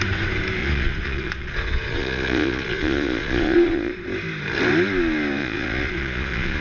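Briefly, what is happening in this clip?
Motocross bike engine heard close up from an onboard camera, revving up and dropping back again and again as the rider accelerates, shifts and slows through the corners.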